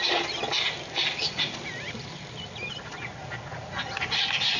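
Banded mongooses making a string of short, quick calls that thin out in the middle, where a few faint high chirps sound, and pick up again near the end.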